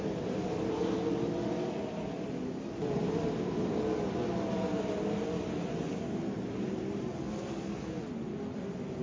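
A field of sprint cars racing on a dirt oval, several V8 engines at once, their pitch rising and falling in waves as the cars go round.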